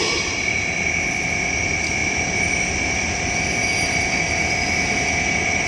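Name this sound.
scissor lift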